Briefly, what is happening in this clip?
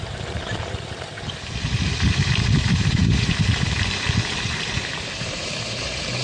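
Chicken, potatoes and vegetables sizzling in oil in a black iron saj pan over a fire.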